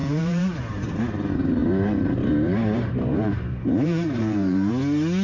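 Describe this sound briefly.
Yamaha YZ125X two-stroke single-cylinder dirt bike engine, revved up and down again and again under the rider's throttle, with occasional short knocks.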